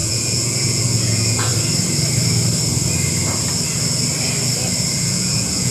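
Steady high-pitched chorus of night insects, over a steady low hum.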